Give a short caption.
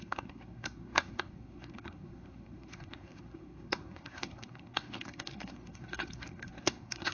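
Light, irregular clicks and taps of a screwdriver and hard plastic parts being handled while the battery cover of a Trackmaster toy train is unscrewed.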